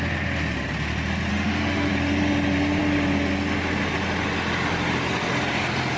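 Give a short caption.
Sonalika DI-50 RX diesel tractor engine running steadily under load while its rear rotary tiller churns flooded paddy mud, growing louder as it comes closer.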